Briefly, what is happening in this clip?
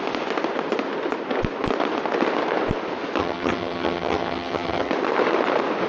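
Aerial fireworks display: dense, continuous crackling packed with many sharp pops and bangs.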